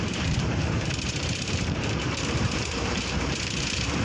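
Steady rumble and hiss of a moving vehicle's engine and road noise, heard from on board.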